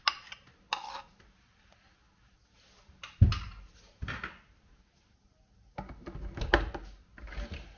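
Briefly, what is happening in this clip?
Kitchen utensils and dishes knocking and clinking on bowls and the worktop in scattered sharp knocks.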